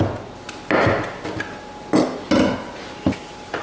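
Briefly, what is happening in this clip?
Kitchen knife slicing cooked chicken pieces on a bamboo cutting board: a series of sharp knocks, each time the blade cuts through and strikes the board.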